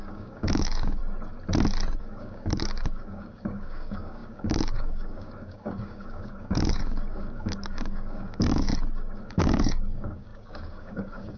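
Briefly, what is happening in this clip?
Outrigger canoe (va'a) paddled at sprint pace.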